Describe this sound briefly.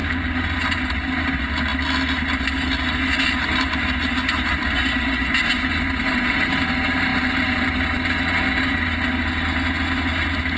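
Polaris RZR side-by-side's engine running steadily as it drives along, with wind and drivetrain noise, heard from on board.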